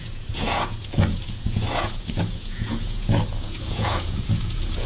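Wooden spatula stirring and scraping besan (gram flour) through melted ghee in a pan, in repeated strokes about two a second, with a faint sizzle: the gram flour is at the start of being roasted in ghee.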